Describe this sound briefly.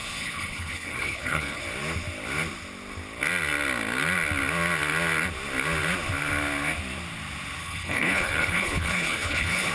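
Motocross bike engine revving up and falling off again and again as the rider works the throttle through the gears.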